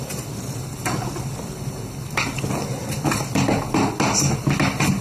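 Plastic clicks and knocks as an Acer Nitro 5 laptop's bottom cover is handled and its many latches pressed shut: quiet at first, then about a second before the middle a run of sharp clicks.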